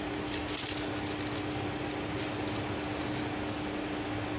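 Folded paper envelopes being handled and turned over: faint paper rustling, with brief crisp rustles about a second in and near the end, over a steady low hum.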